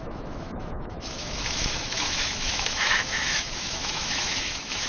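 Black crested gibbons calling: a series of short calls that starts about a second in, over a steady high hiss.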